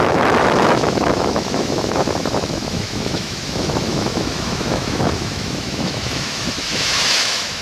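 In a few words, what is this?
ocean waves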